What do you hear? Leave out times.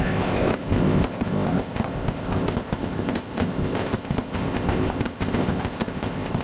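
Aerial firework shells bursting in a dense, unbroken barrage: many sharp reports close together over a continuous rumble.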